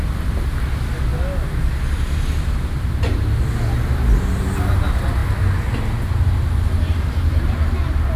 in the Park, Mother and child, Zoom H4n+ + Soundman OKM II
New Taipei City, Taiwan, 28 June 2012, ~16:00